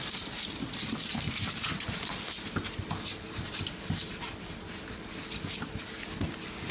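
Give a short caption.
Coton de Tulear puppies scuffling and playing on a tile floor: faint, scattered claw clicks and patters.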